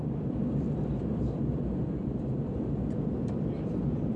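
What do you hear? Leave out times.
Steady rumble of a jet airliner's cabin in flight: engine and airflow noise heard at the window seat, with a few faint ticks.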